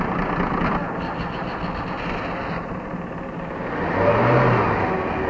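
Engine running on test while its ignition timing is checked. It runs steadily, then grows louder and revs up briefly about four seconds in.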